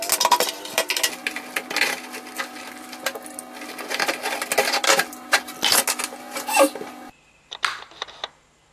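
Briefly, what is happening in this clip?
Plastic wall clock case and parts being handled and pried apart: irregular clicks, taps and knocks, some sharp and loud, over faint steady tones that change pitch a couple of times.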